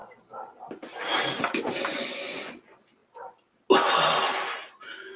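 A person draws a hit of smoke through a 14-inch glass steamroller pipe, a breathy rush lasting about two seconds, then breathes the smoke out in a stronger exhale about three and a half seconds in.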